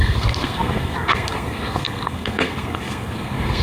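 Handling noises from hand-sewing a crocheted handle onto a bag ring with a needle: a few soft knocks at the start, a sharp click about a second in, and two quick clicks close together past the middle.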